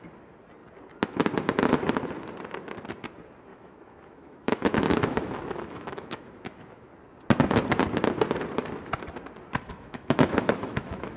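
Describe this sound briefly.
Aerial firework shells bursting in a display.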